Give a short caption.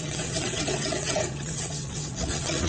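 Wire whisk beating a thick mayonnaise dressing in a stainless steel bowl: a steady wet scraping against the metal, with a few sharper clicks of the whisk hitting the bowl.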